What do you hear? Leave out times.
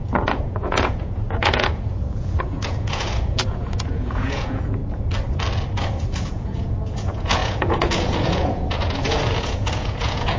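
Dominoes clacking on a wooden table as tiles are played and picked up.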